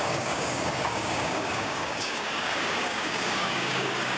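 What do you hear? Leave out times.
A Bern street tram running past at close range on street track: a steady rumble of wheels on the rails and running gear, with no sharp knocks or squeals standing out.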